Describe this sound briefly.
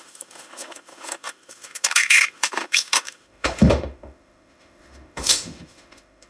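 Cordless drill driving a filament spool winder, its motor and the winder's gears whirring steadily.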